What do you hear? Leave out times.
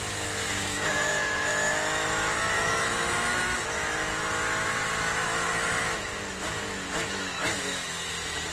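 Onboard engine sound of a Revolution 500 SC race car.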